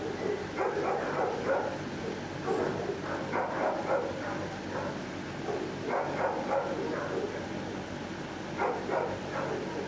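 Many dogs in a shelter kennel block barking over one another, a continuous din of overlapping barks and yips.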